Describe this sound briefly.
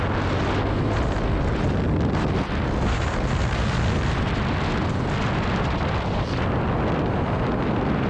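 Heavy wind rushing over the microphone of a 2020 Yamaha MT-07 riding at speed, with the bike's 689 cc parallel-twin engine running underneath. Later on the engine note rises in a few sweeps as it accelerates.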